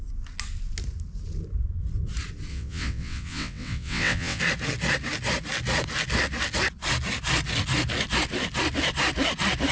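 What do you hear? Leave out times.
Wood being cut with a hand saw.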